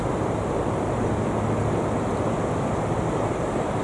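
Wind buffeting the microphone over the steady rush of a rough sea.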